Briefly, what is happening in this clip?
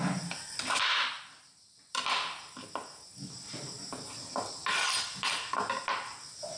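Kitchen knife cutting winter melon (wax gourd) into chunks on a wooden chopping board: a series of irregular cutting strokes, the blade knocking on the board.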